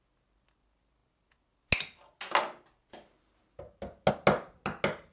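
A small ball-peen hammer tapping a copper wire ring onto a turned steel plug resting on a wooden bench: about eight light, sharp metal taps with a short ring, the loudest near the end.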